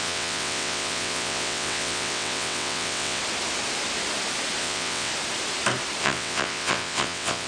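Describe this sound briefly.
Hammer blows on wooden roof boards.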